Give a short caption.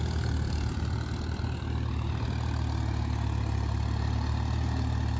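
John Deere tractor's diesel engine running steadily under load as it works a wet paddy field on cage wheels.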